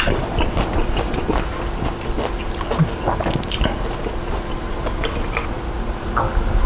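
Close mouth sounds of eating Neoguri instant ramen: chewing with scattered wet clicks and smacks, then a loud slurp of thick noodles near the end.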